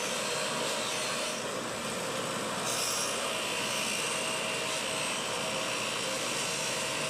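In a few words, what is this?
bench grinder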